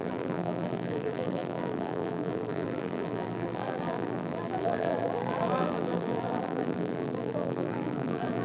The wailing wall aka western wall aka Ha Kotel - Praying
The Western wall. Where "the divine presence is always present"
22 October 2013, 17:01